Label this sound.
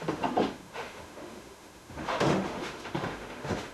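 refrigerator door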